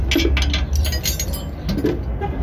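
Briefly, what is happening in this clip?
Irregular metallic clicks and clinks of tools and parts being handled at a car's front brake disc, caliper and hub.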